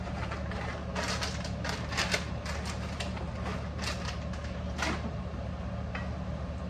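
A plastic bag of pecans crinkling and rattling as the nuts are shaken out into a skillet: a busy run of sharp crackles and clicks over a few seconds. A steady low hum runs underneath.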